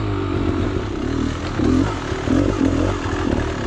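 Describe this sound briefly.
Beta X-Trainer two-stroke dirt bike engine revving up and down as it is ridden over a rocky trail, with clattering and scraping from rocks under the wheels.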